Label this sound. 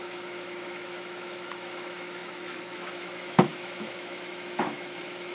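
appliance motor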